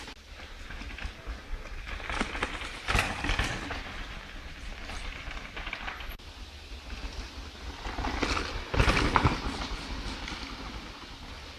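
Downhill mountain bikes riding past on a dirt forest trail, heard as a noisy rumble over a steady low rumble on the microphone, swelling about three seconds in and again around nine seconds.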